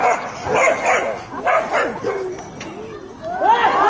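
Dogs barking at each other in a quick run of sharp barks over the first two seconds, then quieter.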